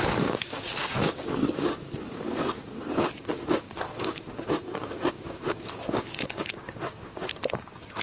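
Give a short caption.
Close-miked biting and chewing of soft, powdery ice dusted with matcha powder.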